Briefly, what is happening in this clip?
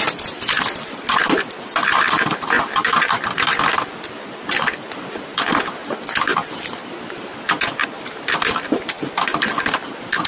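Small plastic Exin Castillos building bricks clicking and clattering as they are handled and pressed into place on a toy castle, in many irregular taps.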